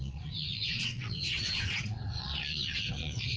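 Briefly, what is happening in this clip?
Birds chirping busily: many short, high calls one after another, over a steady low hum.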